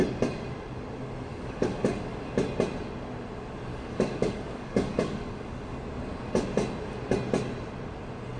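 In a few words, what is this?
passenger train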